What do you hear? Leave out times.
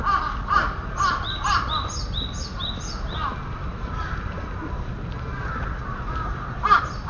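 Crows cawing in repeated bouts of short, harsh calls, over a steady low background rumble.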